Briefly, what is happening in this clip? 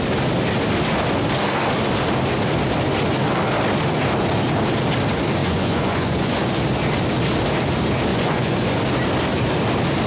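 Orenstein & Koppel narrow-gauge steam locomotive hissing steam from its cylinder drains.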